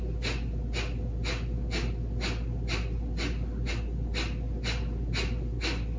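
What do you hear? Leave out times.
Kapalabhati (fire breath).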